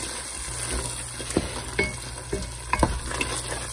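Wooden spatula stirring a thick onion-tomato masala in a stainless steel pot over a faint sizzle, scraping and knocking against the pot several times.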